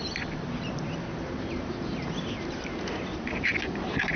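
Small birds chirping faintly now and then over a steady low hiss. Near the end come a few short rustles and a knock from climbing among the tree's branches.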